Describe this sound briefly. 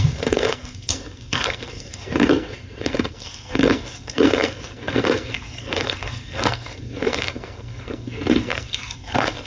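A thin sheet of carbonated ice topped with powdery frost being bitten and chewed.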